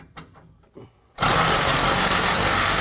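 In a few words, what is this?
impact wrench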